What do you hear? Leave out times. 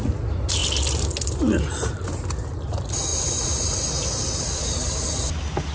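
Garden hose being connected at an outdoor spigot: a couple of sharp clicks.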